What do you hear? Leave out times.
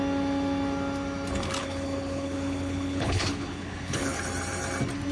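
Ford 6.7 Power Stroke diesel running with its PTO-driven hydraulic pump engaged: a steady hum with a strong whining tone.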